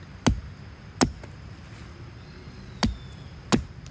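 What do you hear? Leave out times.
Tent pegs being hammered into the ground.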